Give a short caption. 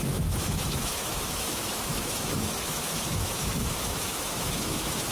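Steady rain drumming on a tin roof.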